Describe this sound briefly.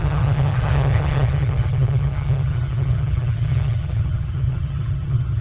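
Airbus A380's four Rolls-Royce Trent 900 turbofans at takeoff thrust on the takeoff roll: a deep, steady rumble under a hissing roar.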